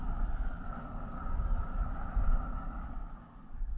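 Hand-held propane torch flame running steadily with a rumbling roar and hiss as it chars the skins of Hatch chiles on a grill; it drops off near the end.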